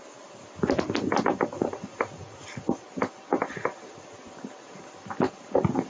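A baby macaque eating a piece of fruit among dry fallen leaves: irregular crisp clicks and crackles, a dense run about a second in, then scattered single ones.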